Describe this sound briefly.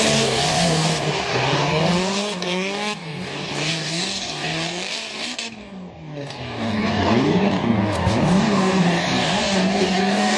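Two drift cars sliding in tandem: their engines rev up and down over and over as the drivers work the throttle, over the steady screech of spinning tyres.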